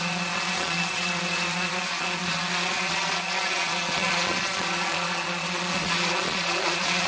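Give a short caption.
Sky Hero Spyder6 hexacopter's motors and propellers buzzing steadily in hover, heard close up from its onboard camera.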